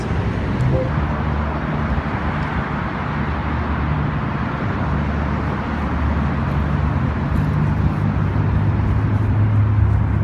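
City traffic noise: vehicle engines running and cars passing, heard as a steady low hum with a wash of road noise.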